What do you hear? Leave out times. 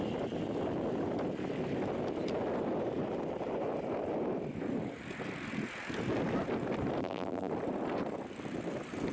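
Loud, uneven rushing noise of wind buffeting the microphone as it moves along the road, with indistinct voices mixed in.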